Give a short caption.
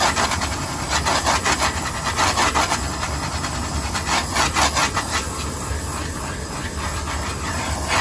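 Handheld torch flame burning with a steady rushing hiss as it is swept up and down over a spinning tumbler, heating the freshly applied matte coat.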